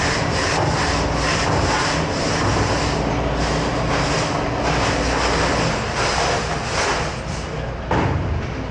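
Commercial conveyor dishwashing machine running: a steady hum under loud rhythmic hissing pulses of wash spray, about three a second, which die away about seven seconds in. A single short knock follows near the end.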